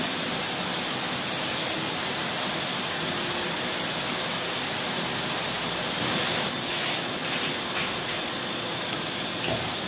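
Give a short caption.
Boondi (drops of gram-flour batter) frying in hot oil in a pan.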